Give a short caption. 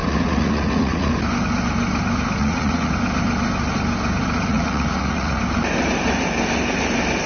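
Sonalika DI 42 RX tractor's diesel engine running steadily under load, driving a Shakti Farm paddy thresher, whose threshing drum and fans whir over the engine's low, even beat.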